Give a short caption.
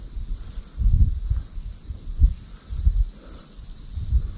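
Chorus of insects in dry grass and scrub: a steady, high-pitched shrill buzz that swells and eases slightly, over irregular low thumps and rumbles.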